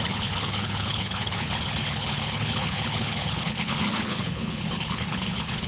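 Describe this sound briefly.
Chevrolet Malibu drag car's engine idling loudly with a steady low throb.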